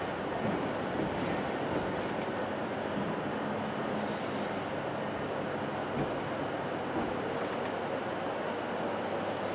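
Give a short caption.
A ScotRail Class 385 electric train running slowly into the platform, with a steady rumble and wheels knocking over the rail joints and points.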